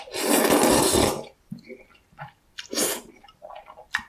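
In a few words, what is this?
slurping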